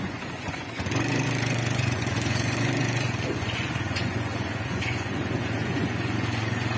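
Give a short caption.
Motorcycle engine running steadily while riding along a wet road.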